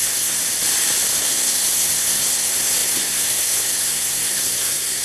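High-pressure air venting with a loud, steady hiss through the loosened bleed screw of a DAVV SCU60S 300-bar compressor's fill line, relieving the pressure left in the line after filling a tank.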